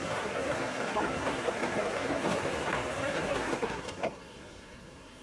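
Zanussi ZWF 1621 W front-loading washing machine turning its drum during a rinse: the motor runs with a steady hum while the wet laundry churns, with small clicks. It stops with a click a little after four seconds in, leaving a faint hum.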